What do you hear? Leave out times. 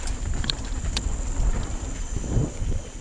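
Mountain bike rattling down a rough dirt trail: tyres rumbling over dirt and roots, and the bike clattering with irregular knocks and a few sharp clicks, over wind rumble on the microphone.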